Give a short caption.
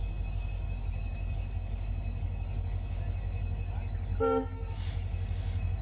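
Indian Railways diesel locomotive running past with a steady low engine drone.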